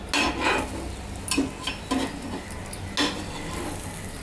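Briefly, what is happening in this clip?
Stainless-steel spatula knocking and scraping against a nonstick pan while a toasting sandwich is pressed and shifted: a few short sharp clinks.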